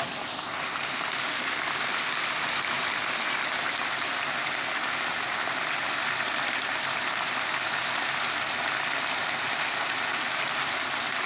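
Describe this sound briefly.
Sliced onions and tuna sizzling steadily in a frying pan.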